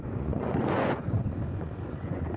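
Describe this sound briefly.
Wind buffeting the microphone of a moving motorcycle, over the bike's engine and road noise.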